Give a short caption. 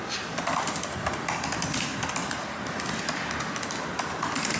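Typing on a laptop keyboard.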